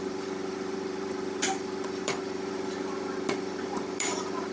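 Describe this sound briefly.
Hammer tapping a seal down into the bore of a steel tractor hub, metal on metal.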